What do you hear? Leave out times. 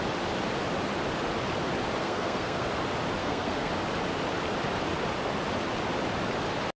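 Mountain waterfall cascading over rocks.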